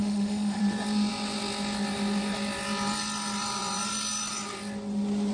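Mobile concrete mixer pump running steadily as it pumps concrete through the hose, a constant machine drone with a steady hum.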